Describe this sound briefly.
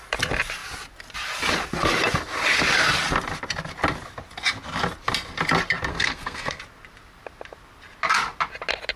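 Hard plastic toy playset pieces, base trays and flat track tiles, being handled, set down and stacked: irregular clacks, knocks and scraping.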